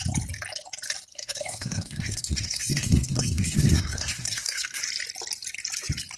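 Water splashing and trickling through a pump-fed highbanker's sluice box, with irregular low bumps over it.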